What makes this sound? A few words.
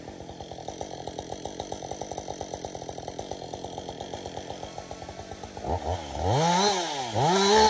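chainsaw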